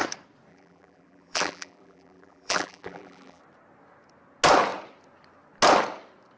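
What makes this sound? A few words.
gunshots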